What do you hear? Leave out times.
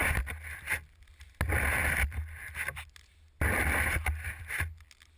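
Plastic snow-pusher shovel being shoved along snowy pavement.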